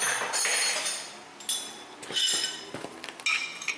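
Steel hand tools clinking as a wrench is picked up and fitted onto an oxygen sensor threaded into a new catalytic converter pipe. A few sharp metallic clinks, each ringing briefly.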